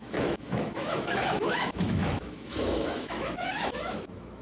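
Hard-shell suitcase being packed and closed: a few knocks and clunks at first, then a few seconds of zipping the case shut.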